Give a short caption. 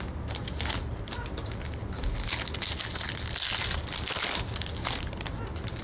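Trading card packs being ripped open by hand, with foil wrappers tearing and crinkling in irregular bursts.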